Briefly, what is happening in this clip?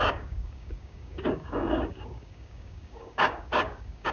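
Airbrush spraying paint in short, faint bursts of hiss, with the paint flow turned low, amid runs of rapid light clicks.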